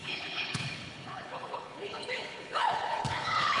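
Volleyball rally in a large hall: thuds of the ball being passed and hit, with players' voices calling out, getting louder in the second half.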